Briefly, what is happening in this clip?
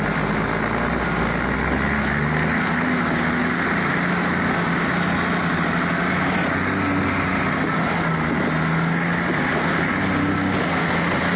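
Heavy diesel engine of a crawler tractor running steadily under load as its blade pushes a loaded log truck uphill; a loud, deep, continuous drone.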